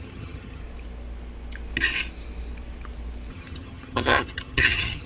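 Close-up eating sounds: chewing a mouthful of baked potato, with a few short scrapes of a metal fork through the potato on a wooden board about two, four and five seconds in. A steady low hum runs underneath.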